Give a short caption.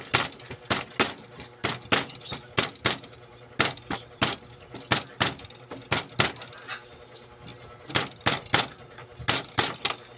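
Rubber mallet tapping on the copper windings of an alternator stator being rewound.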